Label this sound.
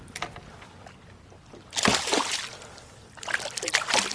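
boat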